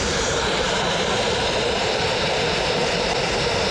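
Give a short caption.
Dustless blasting nozzle spraying compressed air, water and fine crushed-glass abrasive against brick, a steady loud hiss as it strips cement-backed masonry paint off the wall.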